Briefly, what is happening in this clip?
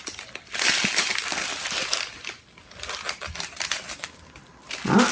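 Small plastic bags of diamond painting drills crinkling as they are handled and sorted, in several spells with short pauses between.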